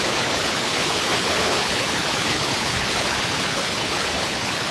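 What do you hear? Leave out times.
Steady rushing hiss of a large waterfall, Borhill Falls.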